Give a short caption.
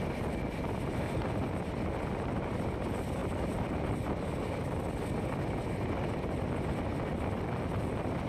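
Passenger express train running at speed, heard from its own coach: a steady rumble of wheels on the rails, with wind rushing over the microphone.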